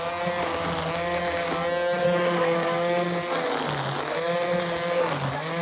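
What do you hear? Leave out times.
Gas string trimmer (weed eater) engine running at high speed.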